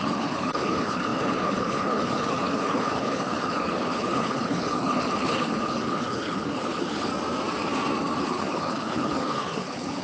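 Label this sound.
engine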